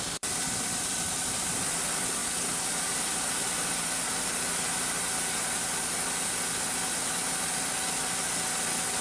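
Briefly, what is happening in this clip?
Engine running steadily to drive a grain auger, with shelled corn pouring from a grain truck into the auger hopper as a steady rush over the engine.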